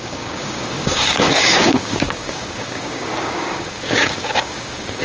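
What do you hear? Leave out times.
Close handling and rustling noises: a cluster of sharp clicks and knocks, a few lighter clicks.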